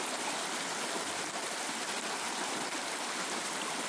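A small creek running over rocks in a riffle: a steady rush of water.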